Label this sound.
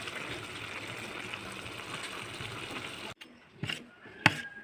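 cooking pot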